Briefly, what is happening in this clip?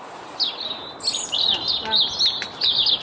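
Small birds singing.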